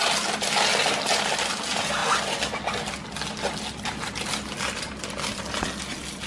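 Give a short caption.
Aluminium foil being crumpled and folded tight around a whole fish.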